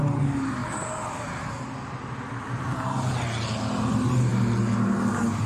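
Several cars driving past on a race track one after another, engines under load, with the pitch stepping as they accelerate. One car passes close with a rushing swell about three seconds in.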